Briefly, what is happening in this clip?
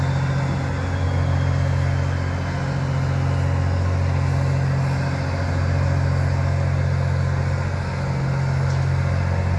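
Kawasaki Jetfoil's gas turbine being shut down: its high whine holds steady.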